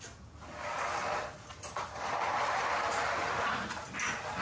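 Rustling and scuffling of puppies moving about in a pen of loose wood-shaving bedding, with a sharp click about two seconds in.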